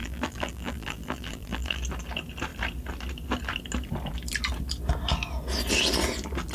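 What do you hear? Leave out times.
Close-miked chewing of pork and soup from spicy sundae-gukbap, with many small clicks and scrapes of wooden chopsticks and a spoon against the pan. A steady low hum from wind and rain runs underneath.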